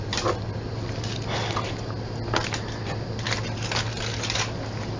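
A hand scraping and squishing ketchup-smeared food across wooden floorboards and onto a paper plate: a series of short, irregular wet scrapes and crinkles.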